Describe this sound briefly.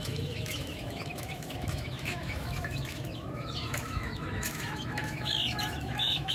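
A flock of young Aseel–Desi mix chickens clucking and calling, with scattered taps and rustling throughout.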